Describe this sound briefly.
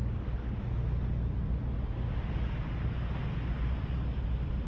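Harbour ferry under way: a steady low engine drone with water rushing along the hull.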